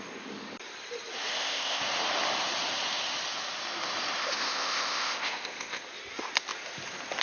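Dry leaves and twigs catching fire in a small folding fire pit: a steady hiss of flames for a few seconds, then sharp crackles and pops coming more and more often near the end.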